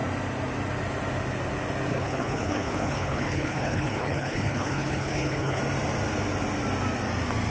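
Steady low hum of heavy mining machinery running, with a louder, deeper engine tone coming in just before the end.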